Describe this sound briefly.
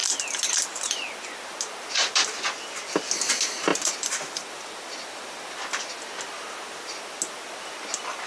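Lock pick scraping and clicking against the pins inside the six-pin core of a Master Lock ProSeries padlock.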